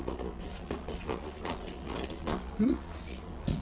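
Scissors cutting through paper pattern, a run of small irregular snips and paper crinkles, with one sharper click shortly before the end.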